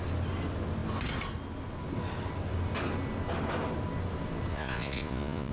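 Leg extension machine: a sharp metallic clank about half a second in as the weight stack comes down, then a few lighter knocks and creaks of the machine, over a steady low hum.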